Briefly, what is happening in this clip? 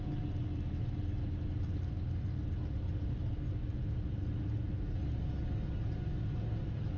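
Cabin noise of a Boeing 777-300 jet airliner rolling on the ground: a steady deep rumble with a steady engine hum over it.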